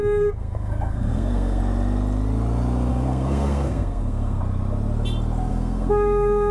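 A motor vehicle's single-tone horn gives a short beep, then the engine runs and pulls away, its pitch rising until it drops about four seconds in. Near the end the horn sounds one long blast.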